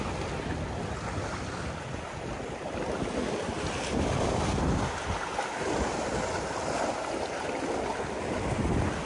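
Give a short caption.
Sea waves breaking and washing against a rocky shore, with wind buffeting the microphone. The surf surges louder several times.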